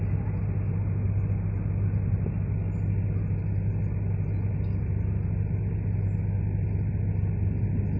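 Diesel engine of a GWR High Speed Train's Class 43 power car running steadily as the train pulls away, a constant low drone.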